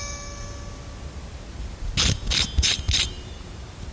Sound effects > Objects / House appliances
Knipex 41 04 180 locking pliers (Handling noise)
Subject : Recording a Knipex 41 04 180 locking pliers / vice grip. General handling noise. Screwing, clipping air, wood, other. Date YMD : 2025 July 07 Location : Indoors. Sennheiser MKE600 P48, no filter. Weather : Processing : Trimmed and maybe sliced in Audacity.
cling, metal, mke-600, clamping, clamp, knipex, screwing, opening, pliers, close-up, indoor, clang, tascam, Sennheiser, hardware, fr-av2, closing, tool, locking-pliers, mke600